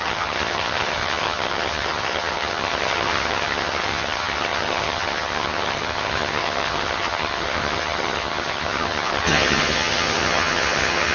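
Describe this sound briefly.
Steady rainfall, an even hiss.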